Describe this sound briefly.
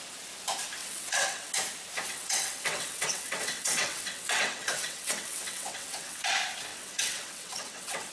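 Spatula scraping and knocking against a stainless steel pot as ground beef is stirred and broken up while it browns, over a faint sizzle.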